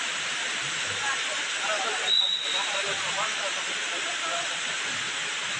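A steady loud hiss covers the court sound, with faint scattered voices of players and spectators under it. A short, thin high tone sounds about two and a half seconds in.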